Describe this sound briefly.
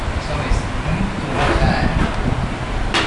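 Chalk striking a classroom blackboard.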